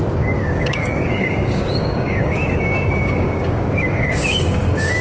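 A bird singing a run of thin, sliding whistled notes over light wind rumble. Near the end come two short hisses as the cap of a Diet Coke bottle is twisted open and the gas escapes.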